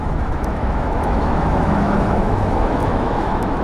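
City street traffic: a steady, fairly loud rush of road vehicles with no single sharp event.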